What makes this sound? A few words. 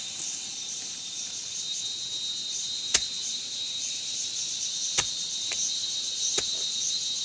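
insects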